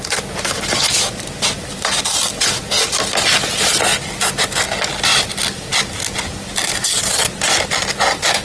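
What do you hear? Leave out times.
Westcott scissors snipping through thin old book paper in many short, quick cuts in irregular runs, trimming around the edge of a card template with the blades butting against the card.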